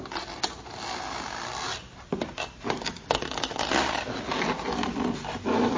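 Translucent plastic document folder being handled: a rough scratching and rubbing on the plastic for the first two seconds or so, then a run of clicks and taps from fingernails and fingers on its surface.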